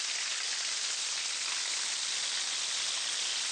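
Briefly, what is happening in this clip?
A small waterfall pouring down a rock face and splashing onto rock close by: a steady, hissing splash.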